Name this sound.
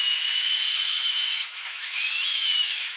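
RC tank motor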